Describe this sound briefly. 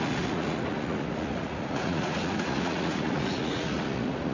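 Freight cars rolling past on the rails: a loud, steady rumble with the clickety-clack of the wheels.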